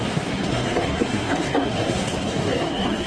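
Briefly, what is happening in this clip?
A train running along the rails, its wheels clicking over the rail joints.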